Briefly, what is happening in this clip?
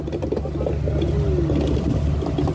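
Fishing boat's engine running steadily, with crew voices calling out faintly and intermittently over it.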